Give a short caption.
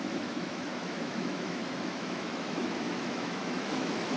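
Montreal Metro MR-63 rubber-tyred subway car running through a tunnel.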